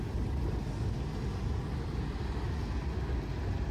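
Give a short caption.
Steady wind rumble on the microphone over the rush of sea water.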